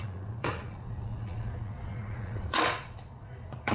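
Metal wire whisk and utensils knocking against a plastic mixing bowl: a few separate knocks, the loudest a little under three seconds in, then quick clicks near the end as whisking starts again. A steady low hum runs underneath.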